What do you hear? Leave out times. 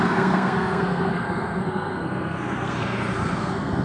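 A loaded heavy goods truck drives past on the highway.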